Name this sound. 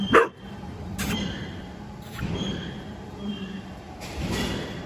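dog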